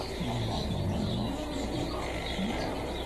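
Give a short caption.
Domestic pigeons cooing faintly.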